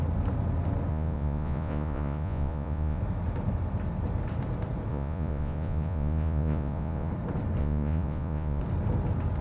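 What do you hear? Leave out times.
Vintage bus engine running at steady road speed, a continuous low rumble, with tyre and road noise over it.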